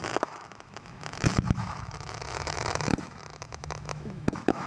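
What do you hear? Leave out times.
Fireworks going off.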